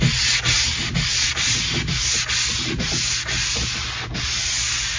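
A cloth rag rubbed over a stripped wood tabletop, working wet whitewash across the grain's surface in repeated strokes about twice a second, a soft hissing scrub.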